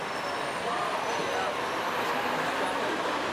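Steady city street traffic noise heard from the top deck of a sightseeing bus: engines and tyres running, with indistinct voices in the background.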